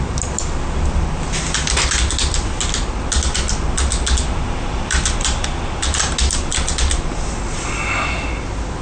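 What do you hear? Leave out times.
Typing on a computer keyboard: quick runs of key clicks.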